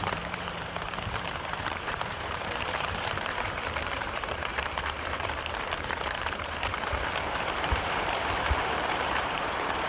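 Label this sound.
floodwater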